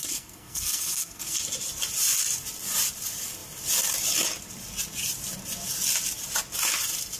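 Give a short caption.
Plastic cling film crinkling and rustling in irregular bursts as hands fold it tightly around a sandwich.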